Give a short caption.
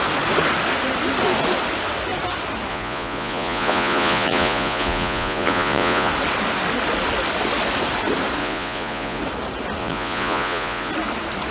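Small sea waves breaking and washing up a sandy shore close by.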